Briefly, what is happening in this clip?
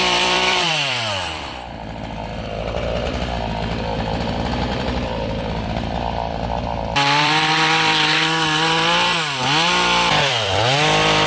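Chainsaw cutting into a squared timber, its pitch repeatedly dropping and climbing again as the saw works through the wood.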